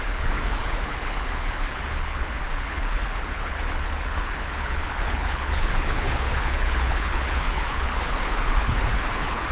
cologne, im sionstal, under bridge
soundmap nrw: social ambiences/ listen to the people in & outdoor topographic field recordings
25 June 2009, ~14:00